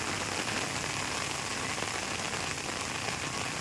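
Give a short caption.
Heavy rain falling steadily, a dense, even hiss.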